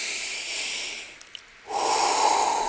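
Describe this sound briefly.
A man breathing deeply.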